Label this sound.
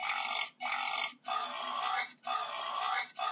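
boar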